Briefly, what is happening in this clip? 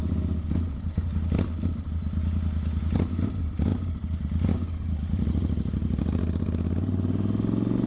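Royal Enfield Interceptor 650 parallel-twin engine through a loud Atom full-system exhaust, heard from the rider's seat while riding. Its pitch climbs and falls as it accelerates and changes gear.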